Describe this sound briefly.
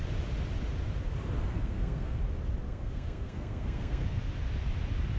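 Ocean surf breaking and washing up a pebble beach, a steady wash of noise, with heavy wind buffeting the microphone.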